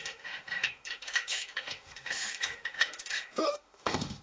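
Quick metal clicks and scrapes as a tap wrench turns a stud extractor on a stud in an air-cooled VW 1300 cylinder head, with a louder knock a little after four seconds in.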